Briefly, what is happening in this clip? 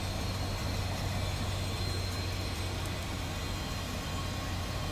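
Union Pacific Big Boy 4014, a 4-8-8-4 articulated steam locomotive, working past at close range.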